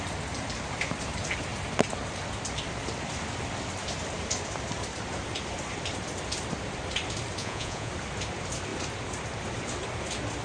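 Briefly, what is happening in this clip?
Steady rain falling on a wet street and parked cars, with scattered sharp taps of single drops landing close by.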